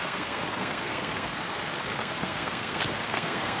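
Steady, soft rain falling, an even hiss with a few louder single drops ticking now and then.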